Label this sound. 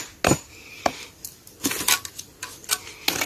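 wood chopping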